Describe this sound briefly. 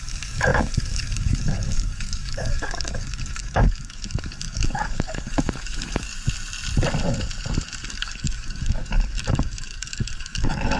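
Underwater sound on a breath-hold dive: irregular crackling and sharp clicks over a low rumble of moving water, heard from inside the camera's housing.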